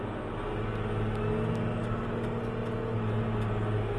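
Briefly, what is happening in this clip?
Caterpillar 966G wheel loader's diesel engine running steadily under load, heard from inside the cab while the loader works its bucket.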